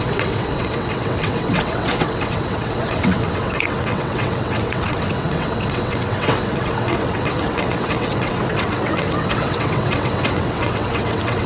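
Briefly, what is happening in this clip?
Long-haired Chihuahua eating dry kibble from a bowl and moving about its pen.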